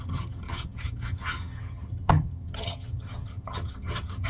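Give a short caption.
Large kitchen knife sawing through a baked loaf with a crisp crust on a wooden cutting board: a run of rasping back-and-forth strokes.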